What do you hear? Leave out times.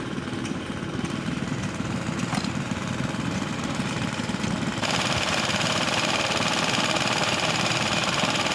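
Small single-cylinder stationary engines running steadily.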